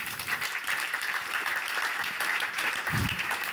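Audience applauding, starting suddenly just after a talk has ended.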